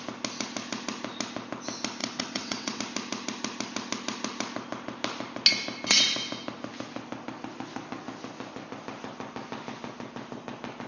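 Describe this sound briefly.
Mini solid-state Tesla coil fed from half-wave rectified 230 V mains, its spark discharge buzzing steadily while an arc is drawn from the coil to a metal rod.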